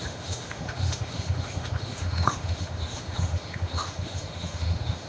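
Metal spoon stirring thick curry in an aluminium pot: soft scraping, with one light clink about two seconds in, over a low rumble. Faint bird chirps come and go in the background.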